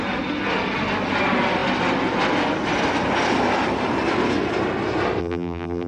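Airplane flying past, its engines making a rushing noise that swells to its loudest in the middle and fades away near the end.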